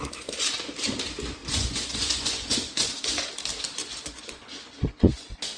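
A dog lapping water from a bowl: a quick, uneven run of wet laps. Two dull thumps come a little before the end.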